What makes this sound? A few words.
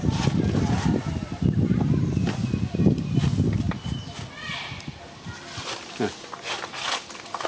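voices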